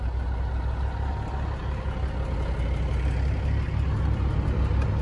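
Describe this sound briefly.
Large straight truck's engine idling steadily, heard close to its exhaust pipe.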